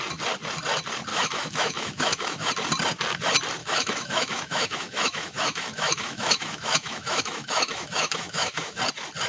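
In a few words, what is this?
hand saw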